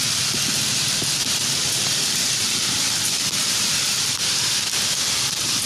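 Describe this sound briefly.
Steady outdoor hiss with scattered light ticks and taps running through it.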